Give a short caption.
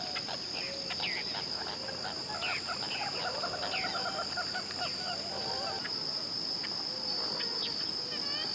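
Steady high-pitched drone of insects.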